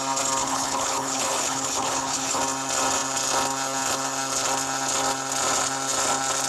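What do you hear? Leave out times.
MIG welding arc on 3/16-inch aluminum plate.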